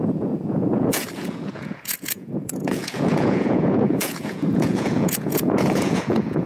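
Two loud shotgun blasts from a Mossberg pump-action shotgun, about three seconds apart. About a second after each comes a quick pair of sharp clicks, which fits the pump being racked to chamber the next shell. A steady rushing noise runs underneath.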